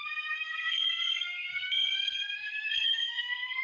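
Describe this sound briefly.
A Faraday chevron manual pull station is pulled with a click.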